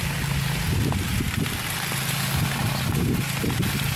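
Chicken breasts and steaks sizzling on a hot gas grill: a steady hiss over a steady low hum, with a few soft knocks about a second in and again near the end.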